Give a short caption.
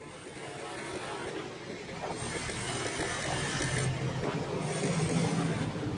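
City street traffic.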